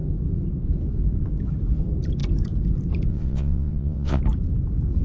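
Steady low rumble of wind and water around a kayak on open water, with scattered faint clicks and a couple of sharper ticks about four and a half seconds in.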